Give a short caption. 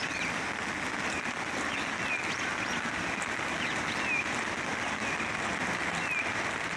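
Steady rain falling, a dense patter of many small drops.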